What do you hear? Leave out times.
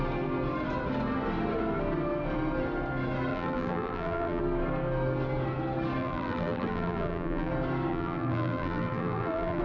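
A ring of twelve full-circle church bells ringing rounds: the same falling run from treble down to the 39 cwt tenor in C repeats over and over at an even pace, heard from the ringing chamber below the bells.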